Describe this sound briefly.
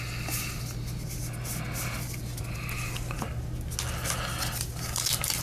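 Trading card pack wrappers crinkling and tearing as packs are handled and opened.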